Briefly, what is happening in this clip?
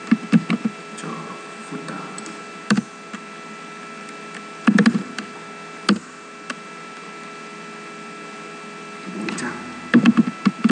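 Keystrokes on a computer keyboard come in short scattered bursts, with a few single clicks between them. A steady electrical hum sits under the typing throughout.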